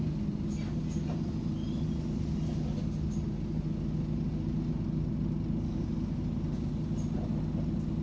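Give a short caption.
Scania OmniCity bus's diesel engine and drivetrain running, heard from inside the passenger cabin.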